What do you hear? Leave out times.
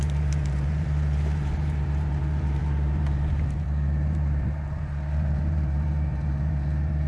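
Kioti DK40se compact tractor's diesel engine idling.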